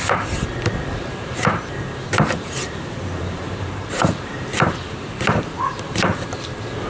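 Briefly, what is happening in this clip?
Chef's knife chopping tomatoes on a wooden cutting board.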